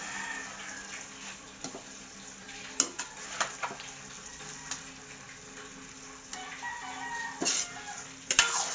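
Spaghetti in sauce sizzling in a stainless steel wok, with metal tongs and a ladle knocking and scraping against the pan as the noodles are tossed. A rooster crows twice in the background.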